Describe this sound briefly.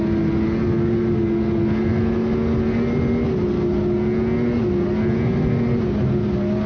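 Snowmobile engine running at trail speed, its pitch steady.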